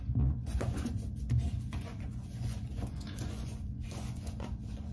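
A deck of Bible verse cards being handled while one card is drawn: scattered rustles and light taps, with two low knocks in the first two seconds, growing quieter after about four seconds.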